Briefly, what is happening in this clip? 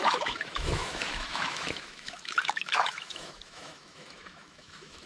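A hand dabbling and sloshing in a shallow rock pool among wet seaweed, the water trickling and splashing in several short bouts.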